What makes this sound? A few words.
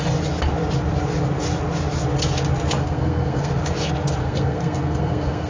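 iron weight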